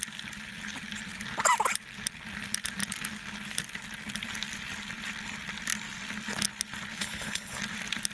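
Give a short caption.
29er mountain bike rolling over rocky dirt singletrack: continuous crunch of tyres on gravel and stones, with the bike and handlebar-mounted camera rattling over the bumps.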